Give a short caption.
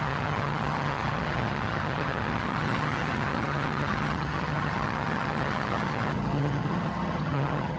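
Steady freeway traffic noise from cars and trucks passing at speed.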